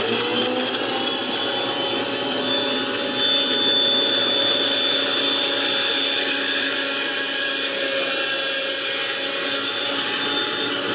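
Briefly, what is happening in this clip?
Benchtop thickness planer cutting a wooden board: a steady, high motor whine over the cutterhead noise.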